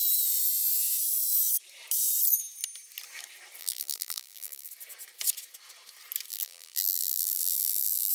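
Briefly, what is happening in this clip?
Power saw cutting a solid wood worktop board in loud runs.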